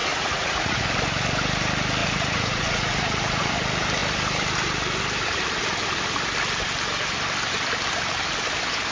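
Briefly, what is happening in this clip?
Water rushing and swirling steadily down a whirlpool vortex.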